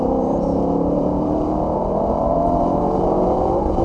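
BMW E90 M3's 4.0-litre V8 heard from inside the cabin, accelerating with its pitch rising steadily, then dropping suddenly near the end as it shifts up a gear and starting to climb again.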